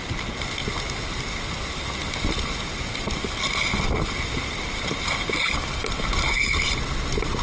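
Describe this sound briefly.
Underwater ambience heard through a camera's waterproof housing: a faint steady hiss with scattered sharp clicks.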